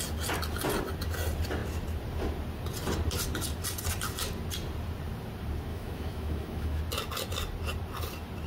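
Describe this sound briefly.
Pressed eyeshadow being scraped and crumbled out of a palette's pans with a small pointed tool: quick dry scratching strokes in short runs, with brief pauses between.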